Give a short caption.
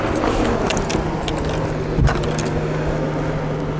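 Fishing reel being cranked against a hooked muskie: light clicks and rattles over a steady low hum.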